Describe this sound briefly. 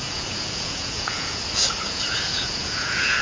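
Night insects chirring steadily at a high pitch.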